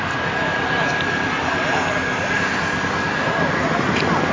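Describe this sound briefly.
A car engine running steadily with a thin, constant high-pitched whine over it. Background voices chatter underneath.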